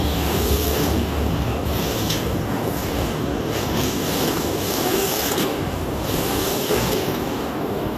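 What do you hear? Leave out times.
Electric RC drift cars sliding around an indoor track: a steady rumble and hiss of hard tyres on the track surface.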